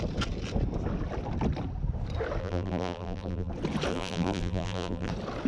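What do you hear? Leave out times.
Wind buffeting the microphone and choppy water slapping against the hull of a small aluminum fishing boat, with scattered knocks and clatter as a rod is set down and a landing net is picked up.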